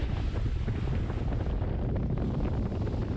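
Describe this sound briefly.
Steady wind buffeting the microphone over rushing water and spray along the hull of a power catamaran running at speed.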